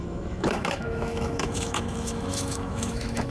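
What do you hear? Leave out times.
Skateboard wheels rolling on a concrete sidewalk.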